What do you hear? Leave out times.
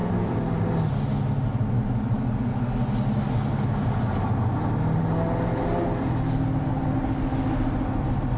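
Tuned and deleted L5P Duramax turbo-diesel V8 in a 2020 Chevrolet Silverado High Country pulling hard through a 5-inch straight-pipe exhaust, heard from inside the cab. Over the deep engine drone, the stock turbo, with aftermarket intake piping, gives a high whistle that falls and climbs again.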